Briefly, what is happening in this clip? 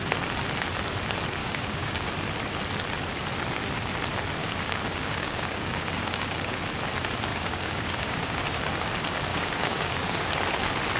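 Steady light rain: a dense, even patter of raindrops, with now and then a single drop standing out as a faint click.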